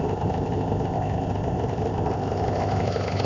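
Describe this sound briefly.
British Rail mainline diesel locomotive engines running steadily as a Class 31 draws its train into the station.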